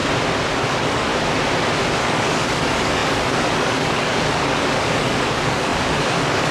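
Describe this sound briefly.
Pacific surf breaking over a rocky shore.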